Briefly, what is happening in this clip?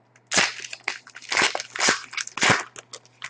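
Foil wrapper of a Panini Pinnacle hockey card pack being torn open and crinkled.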